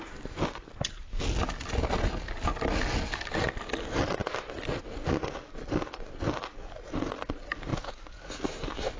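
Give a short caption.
Crunching and chewing of a block of refrozen shaved buckwheat ice, a dense run of sharp crackling crunches that continues throughout.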